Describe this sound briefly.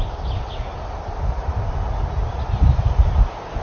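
Wind gusting on the microphone.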